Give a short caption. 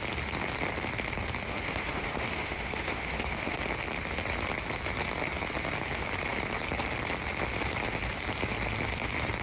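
Steady, dense patter of water drops, many small drops striking surfaces without a break.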